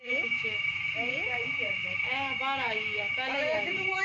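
A steady, high-pitched chorus of calling animals, starting suddenly a moment in, with gliding calls or voices over it.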